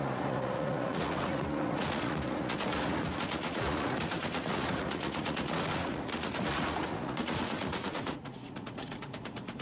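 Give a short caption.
Patrol boat's deck gun firing repeated bursts of shots over a steady engine drone.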